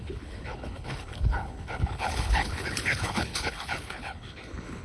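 A terrier panting in quick, breathy puffs that build to their loudest about halfway through and then fade, with a few low thumps among them.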